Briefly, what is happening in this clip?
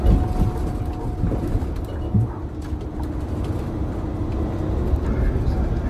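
Inside a moving intercity coach on the highway: the steady low rumble of the engine and tyres.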